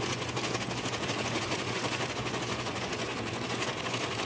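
Emery Thompson 12-quart batch freezer running as it pushes ice cream out through its open door chute: a steady hum with a fast, even rattle.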